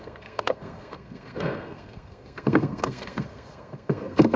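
Hard plastic airbox being worked free and lifted out of a Porsche 996 engine bay: irregular clicks from the wire clip, with short scrapes and knocks of plastic against the surrounding parts, the loudest near the end.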